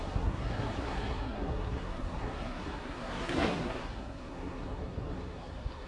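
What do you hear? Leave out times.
Small ocean waves breaking and washing up the sand at the water's edge in repeated surges, with wind buffeting the microphone in a steady low rumble.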